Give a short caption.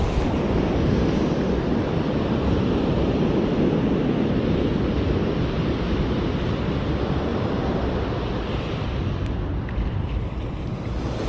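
Waves washing onto a beach, a steady rush of surf, with wind buffeting the microphone.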